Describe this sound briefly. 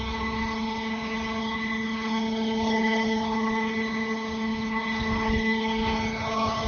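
Ryobi One+ 18-volt cordless brushless leaf blower running steadily with a constant whine, blowing leaves off the road.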